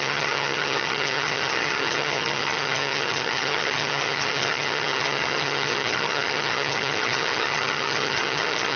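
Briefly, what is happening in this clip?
Easymaxx compact sewing machine stitching.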